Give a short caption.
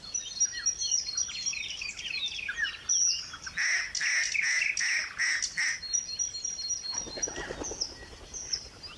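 Mallard duck call blown in series of rapid quacks, imitating a hen mallard to draw in drakes.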